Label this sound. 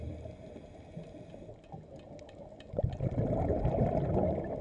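scuba bubbles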